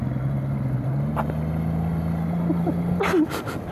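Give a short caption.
Small motorboat's outboard motor running steadily.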